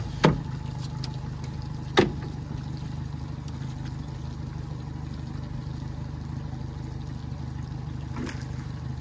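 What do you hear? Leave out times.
Boat motor running steadily at idle.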